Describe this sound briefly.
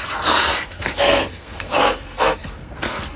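Eating sounds: a string of short breathy puffs and slurps as hot, steaming grilled meat is blown on and taken from the bowl with chopsticks.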